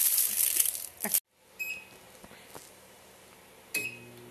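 Plastic wrapper crinkling as a pastry is pulled out of it. Then a microwave oven's keypad beeps twice, and with the second beep the oven starts running with a low, steady hum.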